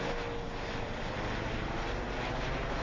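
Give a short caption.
ADAC rescue helicopter Christoph 25, a light twin-engine helicopter with a shrouded tail rotor, flying overhead. The rotor beat and engine sound sweep in pitch as it passes.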